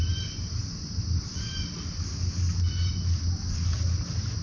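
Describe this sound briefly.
Outdoor ambience: a steady, high-pitched insect drone, with short bird chirps now and then, over a low, steady rumble.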